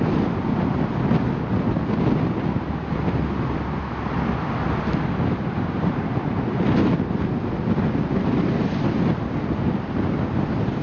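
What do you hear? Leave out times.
A car driving steadily along a road: a constant low rumble of tyre and engine noise mixed with wind noise.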